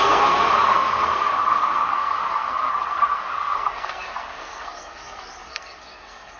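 Janshatabdi Express passenger coaches rolling away on the track, the wheel-on-rail noise fading steadily, with a steady ringing tone from the wheels that dies out about three and a half seconds in. Near the end a bird gives a quick run of rising chirps.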